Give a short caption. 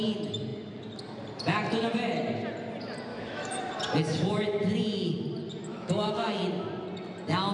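A basketball bouncing and being dribbled on an indoor court in a large gym, with voices calling and shouting over it throughout.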